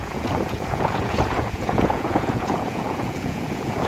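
Wind buffeting the microphone over the wash of small waves breaking on a sandy shore.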